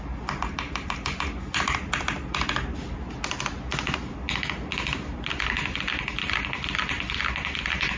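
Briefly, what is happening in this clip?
Typing on a KBD67 Lite R3 mechanical keyboard with lubed and filmed Gateron Ink Black V2 linear switches on a polycarbonate plate.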